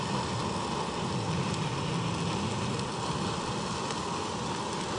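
Backpacking gas canister stove burning steadily under a pot, a constant even roar of the burner flame.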